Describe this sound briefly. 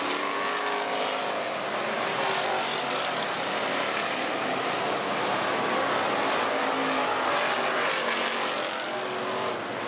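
A pack of hobby stock race cars running laps on a dirt oval, several engines overlapping, their pitch rising and falling as the cars pass and pull away.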